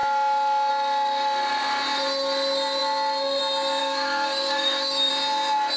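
Carbide 3D CNC router spindle running at speed during a test cut: a loud, steady whine made of several unchanging pitches.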